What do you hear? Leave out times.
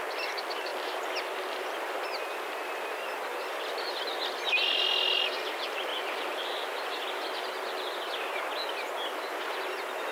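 Outdoor ambience.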